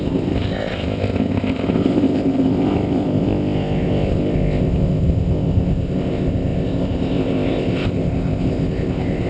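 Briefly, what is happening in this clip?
Motocross bike engine revving hard and easing off again and again at race pace, heard close up from the rider's helmet camera.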